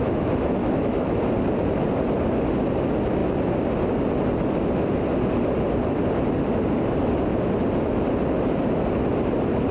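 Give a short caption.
Tecnam P92 light aircraft's engine and propeller running steadily, an even noise with no change in level or pitch.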